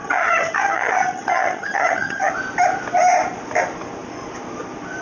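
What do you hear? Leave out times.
Olde English Bulldogge puppies, about four and a half weeks old, giving many short high-pitched yips and whines as they play-wrestle.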